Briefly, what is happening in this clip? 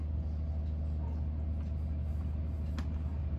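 A steady low hum runs under faint mouth sounds of chewing cake.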